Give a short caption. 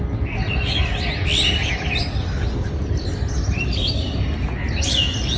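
Small birds chirping.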